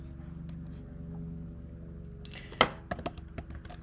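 A few computer keyboard keystrokes, sharp separate clicks clustered about three seconds in, over a steady low hum.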